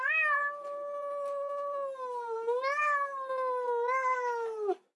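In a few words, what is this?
cat, dog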